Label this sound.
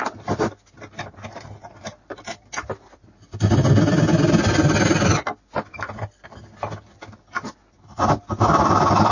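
hand saw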